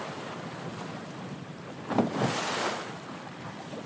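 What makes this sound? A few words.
ocean waves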